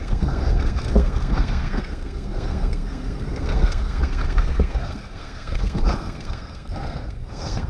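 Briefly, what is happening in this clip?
Mountain bike descending a rough dirt singletrack at speed: wind buffeting the action camera's microphone, with steady tyre rumble and frequent clattering knocks as the bike runs over rocks and roots.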